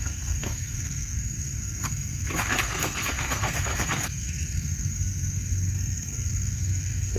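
Insects chirring steadily in the woods. A few small clicks of a Nalgene bottle's plastic lid come near the start. About two and a half seconds in there is a short burst of sloshing and rattling as the bottle is shaken to mix in drink powder.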